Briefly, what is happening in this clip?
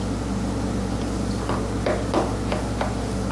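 A steel carving knife scraping and chipping into a stone seal.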